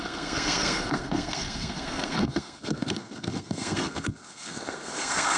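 Flambeau hard plastic rod case being handled: an ice rod is lifted out and the lid shut, making about half a dozen sharp plastic clicks and knocks over a soft rustling.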